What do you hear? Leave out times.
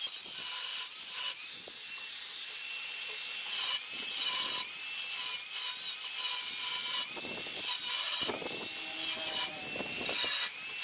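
Makita angle grinder with a flap disc grinding rust off the steel plate of an old air compressor tank: a harsh abrasive scrape over the motor's whine.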